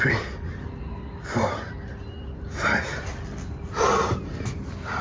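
A man breathing hard and out of breath from high-intensity exercise. Five sharp, gasping breaths come a little over a second apart.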